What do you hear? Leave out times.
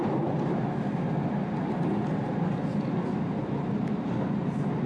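Vancouver SkyTrain (Canada Line) car running along an elevated guideway, heard from inside the car: a steady rumble of wheels and running gear, with a few sharp knocks over the track and brief faint whining tones.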